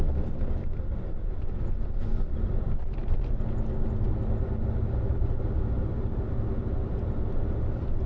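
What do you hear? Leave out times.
Volvo truck's diesel engine heard from inside the cab, running steadily at low road speed with its pitch stepping up and down several times as it drives.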